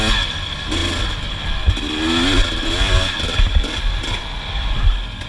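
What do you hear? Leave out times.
KTM 250 XC TPI two-stroke dirt bike engine revving up and down over and over as the rider works the throttle over rough ground, with scattered sharp knocks and clatter from the bike.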